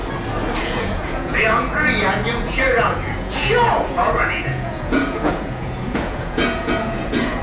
Yuyuan Garden, Shanghai - Yuyuan Garden
walking around the Yuyuan Garden, The famous tourist attractions, Very large number of tourists, Binaural recording, Zoom H6+ Soundman OKM II
Shanghai, China, 21 November 2013, 15:13